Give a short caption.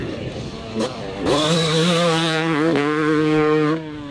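2005 Yamaha YZ250 two-stroke dirt bike engine revving in short rising bursts.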